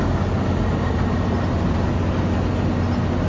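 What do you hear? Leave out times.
Lippmann 4800R impact crusher running under load, crushing lime rock: a loud, steady, heavy machine drone with a low hum, mixed with the dense rushing noise of rock passing through the crusher and along its conveyor.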